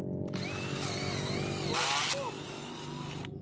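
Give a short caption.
Small battery-powered cordless drill running steadily as its bit bores slowly into a hard jackfruit tree root.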